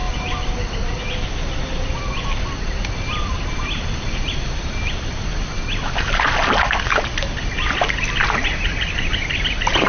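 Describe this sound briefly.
Riverside ambience: a steady high drone of crickets and other insects, with birds chirping in short repeated calls.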